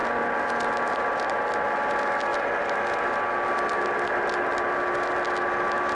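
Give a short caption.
Degraded, hazy soundtrack drone: several held tones blur together under a steady hiss, with scattered crackle like worn vinyl throughout.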